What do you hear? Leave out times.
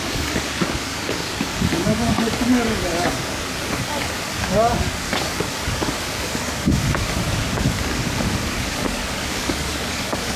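Indistinct voices of people talking at a distance, in short stretches, over a steady background hush. Scattered sharp clicks and knocks.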